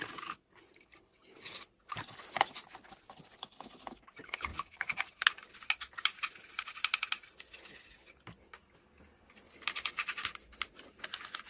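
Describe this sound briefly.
Plastic car air-vent parts handled in a basin of water, with quiet clicks and knocks of plastic.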